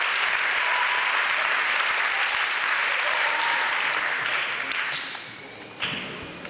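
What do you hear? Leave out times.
Audience applauding steadily.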